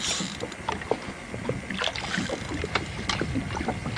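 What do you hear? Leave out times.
Water lapping and splashing against the side of a small boat, with many small knocks and a few short splashy hisses.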